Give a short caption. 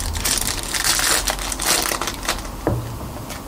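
Foil trading-card packs (2023 Bowman Draft Jumbo) being torn open by hand, the foil wrappers crinkling in faint, scattered rustles and crackles.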